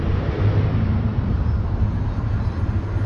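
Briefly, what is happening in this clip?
Street traffic noise: a steady low rumble of vehicles.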